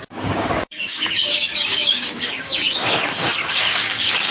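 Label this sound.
budgie chick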